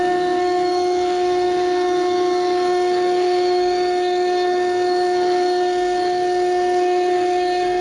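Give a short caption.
Hydraulic power unit of an SP Industries VB-60 vertical cardboard baler running, its pump giving a steady, unchanging whine.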